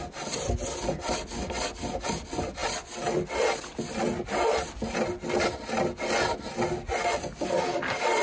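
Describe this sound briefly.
Hand plane shaving a wooden oar blank: repeated rasping strokes along the board, one after another, as the oar is shaped by hand.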